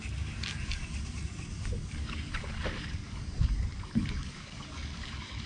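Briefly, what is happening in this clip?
Water lapping and sloshing against a bass boat's hull over a low rumble of wind on the microphone, with a few knocks on the boat.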